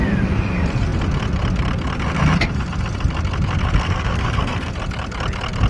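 Vehicle engine running under load as a pickup truck tows an SUV stuck in snow with a strap, with one sharp click a little under two and a half seconds in.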